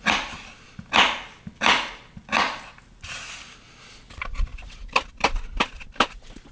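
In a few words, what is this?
knife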